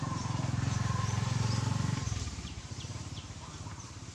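A motorcycle engine runs close by, loud for the first two seconds, then drops off suddenly and fades. Short high chirps sound now and then over it.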